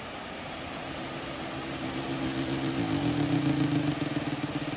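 Steady rush of a waterfall cascading over rock, fading in and growing louder. A low steady hum rises under it in the second half.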